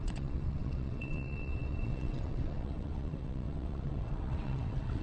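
Steady wind buffeting the microphone, with a quick double click near the start and a thin, high steady tone lasting about a second.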